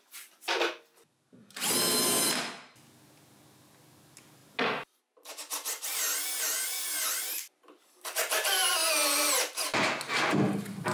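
A few light knocks of plywood frames being handled on a wooden workbench, then a cordless drill running three times as a twist bit bores holes into a plywood frame, the motor's pitch wavering under load.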